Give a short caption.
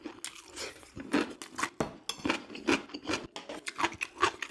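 Close-miked chewing and crunching of food: a dense run of wet clicks and crunches.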